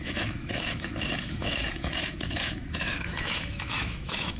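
Quick, irregular scraping and crunching strokes, about three a second, as ember-roasted plantains are taken out of the hot coals and ash and scraped.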